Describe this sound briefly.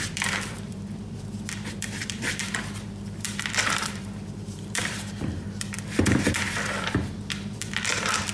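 Gloved hands rubbing butter into self-raising flour in a plastic bowl.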